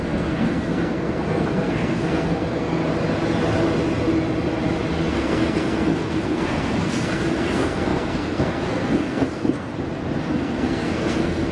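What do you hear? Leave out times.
Double-stack intermodal container train passing at close range: a steady, continuous sound of its wheels rolling over the rails, with faint scattered clicks.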